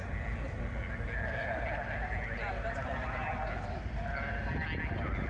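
People talking nearby, with a laugh near the end, over a steady low rumble.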